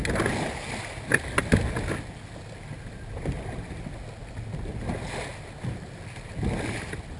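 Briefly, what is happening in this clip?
Water slapping and splashing irregularly against the bow of a small boat running through light chop, with wind buffeting the microphone.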